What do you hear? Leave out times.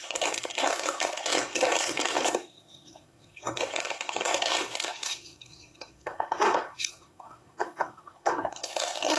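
Thin clear plastic bag crinkling and rustling in the hands as it is opened, in bursts with short pauses, with a few sharp clicks in between.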